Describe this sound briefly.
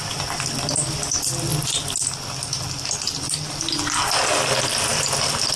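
Chicken and vegetable cutlets frying in shallow oil in a frying pan: a steady crackle of small pops, with a louder hissing sizzle several times as another egg-dipped cutlet is laid into the hot oil.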